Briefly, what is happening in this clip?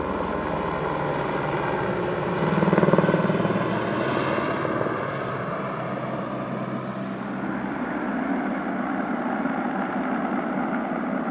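Aérospatiale AS 350 B Ecureuil helicopter flying with a sling load on a long line.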